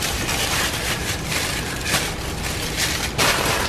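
Kitchen handling noise during sandwich-making over a steady background hiss, with one sharp knock about three and a half seconds in.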